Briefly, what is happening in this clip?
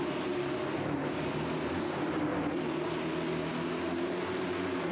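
Wall of Death motorcycle engine running loudly at raised revs.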